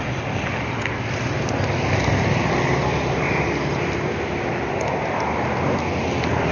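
Motorbike engine running at low speed, with wind rushing over the phone's microphone.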